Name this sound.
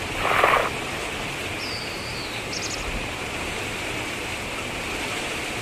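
ambience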